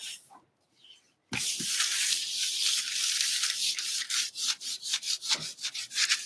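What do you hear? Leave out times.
Hands rubbing back and forth over a sheet of paper laid on an inked gel printing plate, burnishing it to pull a print.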